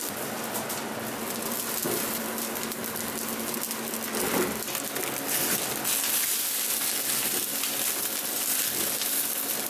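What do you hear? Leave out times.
Pot of pork bones at a rolling boil, bubbling steadily while metal tongs turn the bones, with a few sharp metal knocks.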